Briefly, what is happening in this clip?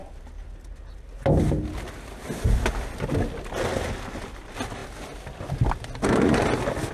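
Plastic rubbish bags rustling and crinkling as they are pulled about and shifted by hand.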